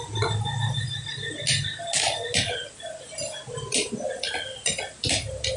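Fingers mixing a dry peanut-and-spice powder in a stainless steel plate: faint rubbing with irregular sharp clicks of fingertips and nails against the steel.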